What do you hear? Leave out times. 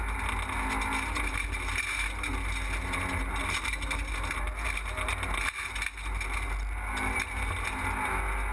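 Fiat Panda rally car's engine heard from inside the cabin at stage pace, its note rising and falling over and over as it accelerates hard, shifts and eases off for corners.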